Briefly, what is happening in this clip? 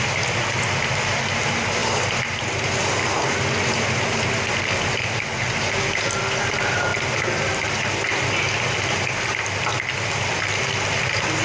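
Battered tiny-shrimp fritters sizzling and crackling steadily in hot oil in a frying pan.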